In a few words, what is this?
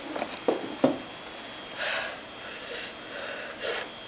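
handling noise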